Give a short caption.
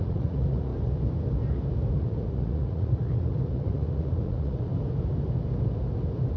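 Jet airliner engines and rumble heard from inside the cabin by the wing. Just after a brief cut.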